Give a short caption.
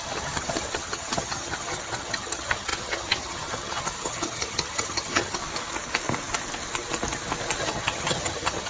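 Patongko dough sticks deep-frying in hot oil.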